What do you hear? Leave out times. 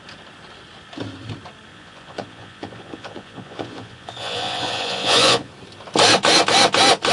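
Cordless drill-driver driving screws into wood.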